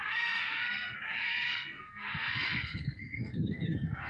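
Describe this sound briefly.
Birds calling.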